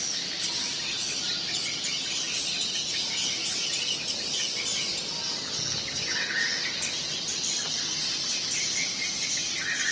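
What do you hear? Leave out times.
Swiftlet lure sound: a recording of swiftlet chirping and twittering played from a swiftlet house's speakers to draw the birds in. A dense high chatter.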